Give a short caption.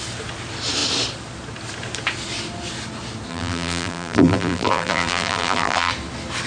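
Handling noise from unpacking a portable Bluetooth speaker on a wooden floor: scattered knocks and taps as the speaker and other things are set down and moved.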